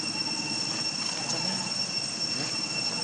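Insects droning outdoors: a steady, unbroken high-pitched whine over a constant hiss.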